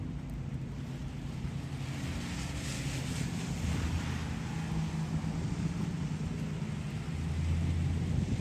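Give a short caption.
Downtown street traffic on a snowy road: a steady low engine hum with vehicles passing, their tyres hissing on the road.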